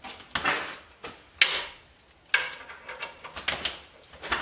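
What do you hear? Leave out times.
Knocks and clatter of a cast-iron wood stove being lit and tended, wood and metal handled at its firebox and door.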